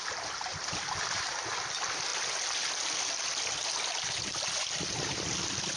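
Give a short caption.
Steady rushing of wind and water aboard a sailing catamaran under way, with wind buffeting the microphone in low thumps.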